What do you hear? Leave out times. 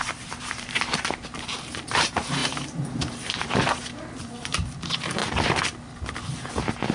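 Plastic sleeves and signed photos being handled and flipped through, crinkling and rustling with many irregular clicks.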